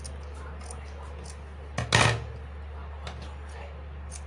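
Scissors making small snips into the seam allowance of a cloth mask: a few faint clicks of the blades, with one louder sharp clack about two seconds in, over a steady low hum.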